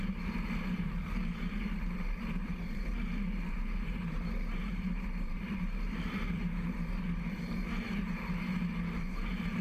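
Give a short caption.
Steady rolling noise of a recumbent trike riding on a concrete trail: tyre and drivetrain rumble picked up by a camera mounted on the frame, unbroken throughout.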